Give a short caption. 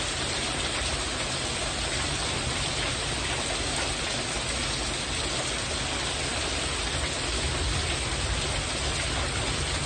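Heavy rain drumming steadily on a covered porch roof.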